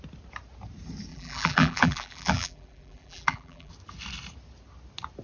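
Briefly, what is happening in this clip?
Close handling sounds of paper crafting: scattered sharp clicks, taps and short rustles as a glue stick is worked on a paper wreath and sequins are picked from a plastic case.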